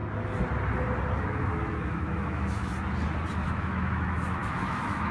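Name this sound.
car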